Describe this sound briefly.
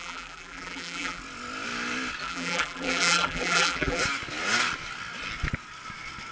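KTM 250 dirt bike engine revving hard and dropping back over and over as the bike is ridden at race pace around a motocross track.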